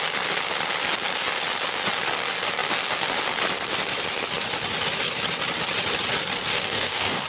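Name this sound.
firework fountain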